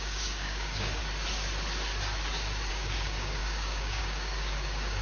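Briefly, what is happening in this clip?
Audience applauding: steady, dense clapping that fills the pause.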